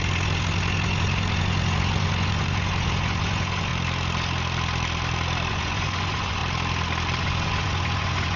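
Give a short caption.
Vintage Fordson tractor engine running steadily under load as it pulls a plough through the soil.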